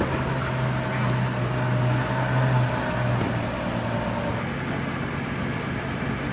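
Ferrari FF's naturally aspirated V12 running at low, steady revs as the car rolls slowly past. Its low hum drops away about two-thirds of the way through.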